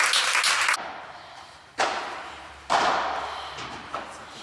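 A few spectators clapping, cut off about a second in; then a padel ball struck by rackets, three sharp hits with a ringing hall echo, the later two nearly two seconds apart, with a faint bounce between them.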